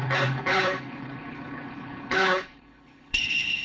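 Donkey braying: a run of short, wavering pulses in the first second, then one more about two and a half seconds in. A sudden steady high-pitched tone starts near the end.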